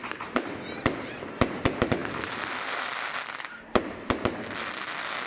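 Riakeo firework batteries firing: a run of sharp bangs about a second in and another two or three near four seconds in, with stretches of dense crackling from crackle stars between them.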